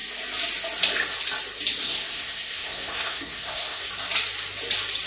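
Kitchen tap running onto chainsaw chains held under it, water splashing into a stainless steel sink as the chains are rinsed. The hiss of the water is steady, with a few faint light clicks now and then.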